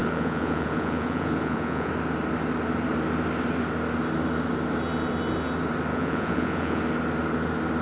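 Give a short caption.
A steady, loud droning hum made of several constant low tones that never changes pitch or level.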